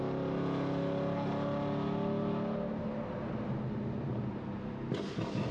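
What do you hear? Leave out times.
Straight-piped BMW E92 M3's V8, with no mufflers or resonators, pulling through the gears, heard from inside the cabin and very loud.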